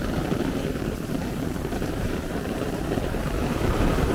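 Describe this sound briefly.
Heavy rain falling on an umbrella and wet pavement, with cars swishing through standing water on the road; the noise swells a few times as cars pass.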